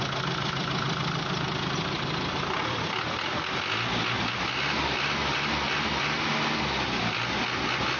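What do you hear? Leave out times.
Fiat 640 tractor's four-cylinder diesel engine running.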